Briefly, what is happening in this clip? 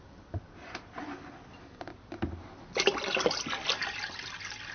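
Water poured from a bucket into a plastic barrel, splashing over a submerged rusty tool and steel anode ring as the electrolysis tank is filled.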